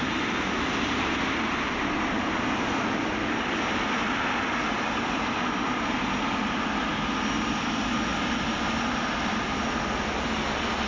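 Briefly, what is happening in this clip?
Boeing 777-200LR's GE90 turbofan engines running at low taxi power as the airliner rolls by.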